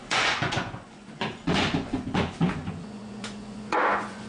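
A series of sharp knocks and clatters from a kitchen cupboard being opened and shut and small glass shot glasses being set down on a wooden tabletop.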